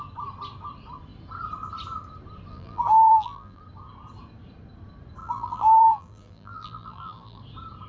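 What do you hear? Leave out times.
Zebra doves (Sumbawa perkutut) cooing.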